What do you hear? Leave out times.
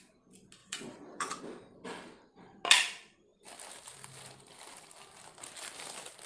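A kitchen knife chops vegetables on a small wooden cutting board: a run of sharp taps.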